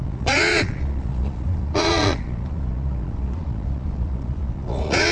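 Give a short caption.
Hooded crows cawing.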